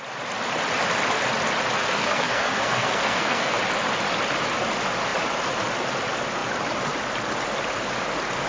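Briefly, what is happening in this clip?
A rocky brook rushing and splashing over and between boulders.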